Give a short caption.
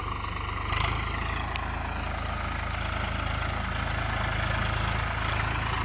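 Swaraj 855 FE four-wheel-drive tractor's diesel engine running steadily as it pulls a load through mud and standing water, growing louder as it comes closer.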